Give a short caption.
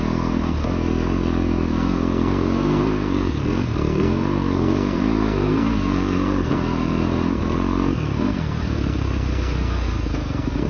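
Off-road motorcycle engine being ridden along a trail, its revs rising and falling again and again with the throttle, with rattling from the bike over the rough ground.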